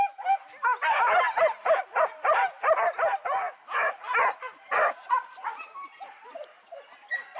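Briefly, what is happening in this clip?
A pack of hunting dogs on a wild boar hunt barking and yelping rapidly and excitedly.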